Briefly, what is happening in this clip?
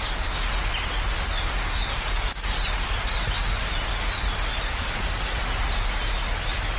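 Woodland ambience: a steady hiss over a low rumble, with faint scattered bird chirps and two short, sharp high ticks.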